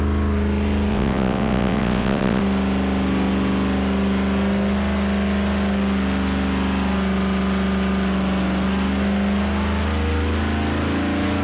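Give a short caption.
Supercharged 6.2-litre LT5 V8 on open headers, running under full load on an engine dynamometer, with its revs climbing steadily through a dyno pull.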